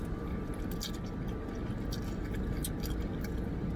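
A person chewing and slurping a mouthful of pad thai noodles, with short wet mouth clicks now and then, over a steady low hum inside a car cabin.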